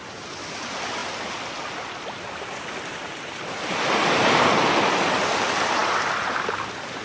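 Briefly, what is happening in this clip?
Sea waves washing in: a steady hiss of surf.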